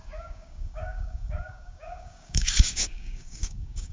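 Hunting dogs giving short, high-pitched bays and yelps, about five in the first two seconds, the cry of hounds running a rabbit. About two and a half seconds in comes a loud burst of rustling and crunching, followed by a few sharp snaps.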